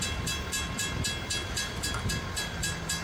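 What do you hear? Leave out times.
Freight train of hopper cars rolling past at close range, wheels clicking over the rail joints. As the last cars pass and the train draws away, the grade-crossing bell is heard ringing in even strokes.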